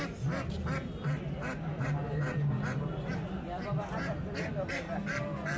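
Ducks quacking in a rapid, repeated series, about two to three quacks a second, over the chatter of a crowd.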